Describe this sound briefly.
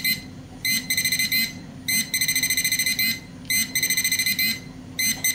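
Parkside pinpointer metal detector beeping in rapid, high-pitched bursts as its tip is passed over a coin and pulled away again, going silent between passes: its alert for detected metal during a response-speed test.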